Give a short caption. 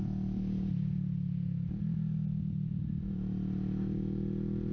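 Kawasaki Vulcan S 650's parallel-twin engine through a Delkevic 550mm slash full exhaust, heard from the rider's seat while riding. The exhaust note holds steady.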